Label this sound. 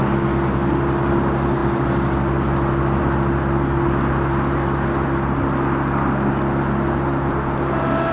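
RC boat engine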